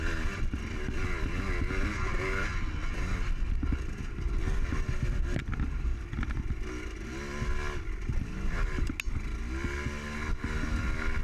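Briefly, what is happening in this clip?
Dirt bike engine revving up and down again and again as it is ridden hard along a rough woodland trail, with a few sharp knocks from the bike hitting bumps.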